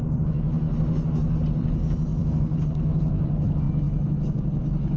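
Steady low drone and rumble of a vehicle cruising at highway speed, engine and road noise holding one pitch.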